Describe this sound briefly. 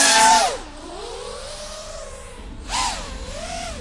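Multirotor drone flying close by, its motors and propellers whining and changing pitch as it moves.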